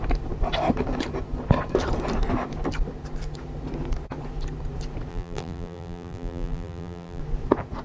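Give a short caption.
Plastic wrapping strip being peeled off a slice of sponge cake.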